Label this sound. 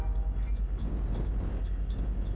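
train horn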